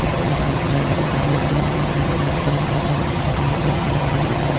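Steady rush of airflow around a glider's cockpit in flight, loud and even throughout.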